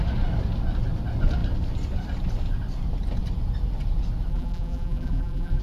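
A car driving, heard from inside: a dense, steady low rumble of engine and road noise.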